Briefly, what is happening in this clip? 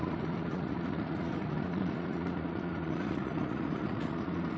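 Heavy truck diesel engine idling steadily.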